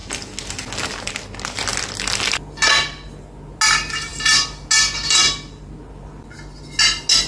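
A paper sheet rustling, then the rack's white metal poles knocking and clinking on a tile floor, about eight short ringing knocks.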